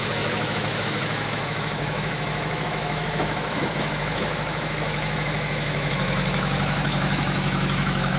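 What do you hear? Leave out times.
Diesel engine of heavy earthmoving equipment running steadily.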